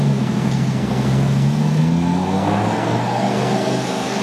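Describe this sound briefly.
Lamborghini Gallardo's V10 engine revving up and down again and again, its pitch rising and falling.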